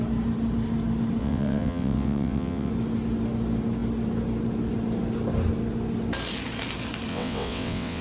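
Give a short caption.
Food sizzling in a frying pan over a steady low electric hum.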